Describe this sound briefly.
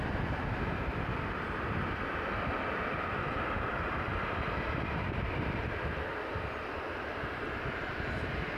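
Boeing 737 jet engines running at taxi power: a steady jet whine and rumble.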